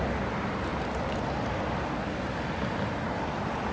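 Steady outdoor background noise: an even low rumble with a hiss above it, with no distinct event.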